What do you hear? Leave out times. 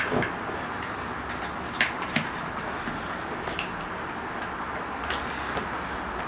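Irregular soft clicks and ticks of a hook working rubber bands on a plastic bracelet loom.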